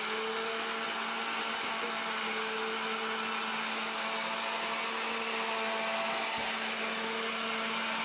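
Electric meat grinder switching on and grinding peeled tomatoes. Its motor hum rises to speed in under a second, then runs loud and steady at one pitch.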